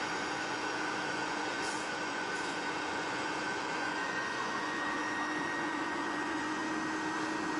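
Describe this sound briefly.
Handheld electric air pump running steadily, its motor whining at a constant pitch over a rush of air as it inflates a vinyl paddling pool through the valve.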